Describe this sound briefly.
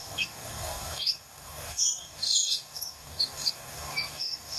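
Rainbow lorikeets and galahs calling, many short high chirps scattered throughout. Under them come a few soft clicks and knocks as the bed and print head of a small 3D printer are pushed by hand.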